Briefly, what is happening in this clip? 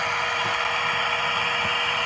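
Model freight train running on a layout.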